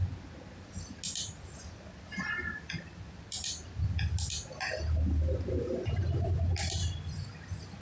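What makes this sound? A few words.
computer click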